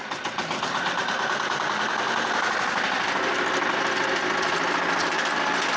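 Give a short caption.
Shifeng SF350L compact tractor's diesel engine running while it pulls a rotary tiller through the soil.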